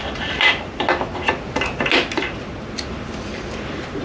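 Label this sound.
engine parts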